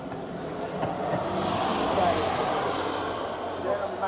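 A motor vehicle passing by, its noise swelling to a peak about two seconds in and then fading.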